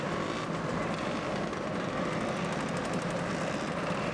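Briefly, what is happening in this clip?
A long procession of classic two-stroke Lambretta and Vespa scooters riding past one after another, their small engines running continuously with a rapid rattling exhaust beat.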